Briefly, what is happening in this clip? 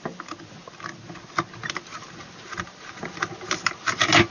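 Fingers pressing and rubbing on the closed acrylic lid of a stamping platform, working a rubber stamp onto the paper: faint scratching and small plastic ticks.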